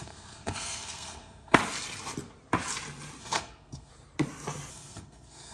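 Bradbury and Bradbury screen-printed wallpaper being slid and smoothed against the wall: about five sharp rustling swipes, roughly one a second, each trailing off.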